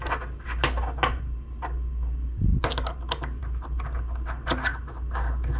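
Irregular clicks, taps and light scrapes of small metal parts as a pistol red dot sight's top-loading battery compartment is handled by fingers, over a steady low hum.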